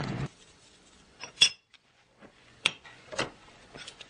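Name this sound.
belt grinder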